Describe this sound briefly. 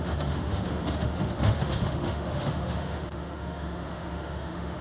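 Heavy diesel engine of a crawler bulldozer running steadily, with metallic clanks and rattles several times.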